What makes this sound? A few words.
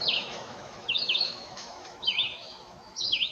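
bird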